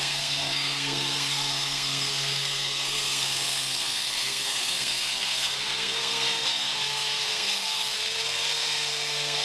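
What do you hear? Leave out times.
Clicks and knocks of a steel bracket being handled and clamped in a bench vise.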